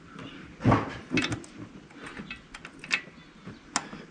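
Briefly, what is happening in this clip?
Irregular metallic clicks and taps of a rocker arm being worked back into place under a compressed valve spring on the overhead-cam V8 of a 1972 Mercedes-Benz 280SE 4.5.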